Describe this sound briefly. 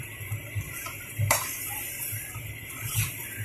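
Metal frying spoon stirring and scraping thick mashed eggplant in a metal kadhai.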